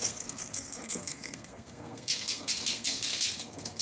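A seasoning shaker shaken over pork steaks in several short runs of quick shakes, the granules pattering onto the meat and the aluminium foil beneath.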